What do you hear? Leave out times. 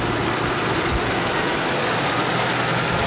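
Toyota Land Cruiser safari vehicle driving on an unpaved dirt road, with steady, loud engine and road noise.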